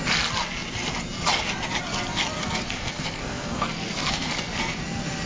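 Hand-held immersion blender running in a glass measuring jug, puréeing pitted black olives in extra virgin olive oil: a steady motor hum with irregular sharp clacks as the blender head is worked around the jug.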